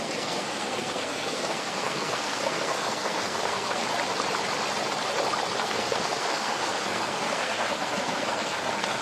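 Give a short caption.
Steady, even background hiss.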